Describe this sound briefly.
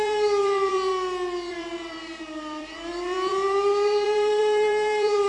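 E57 electric motor siren (9-port rotor, about 420 Hz) sounding the German 'warning of the population' signal.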